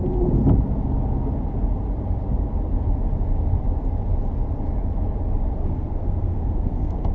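Vehicle driving slowly on a wet road: a steady low rumble of engine and tyres, with a sharp knock right at the start and a few faint clicks near the end.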